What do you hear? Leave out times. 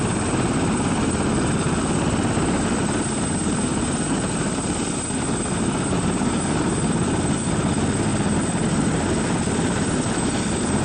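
Bell 412EP helicopter running on the ground with its twin turboshaft engines and four-blade main rotor turning, a steady high-pitched turbine whine over a constant rush of engine and rotor noise.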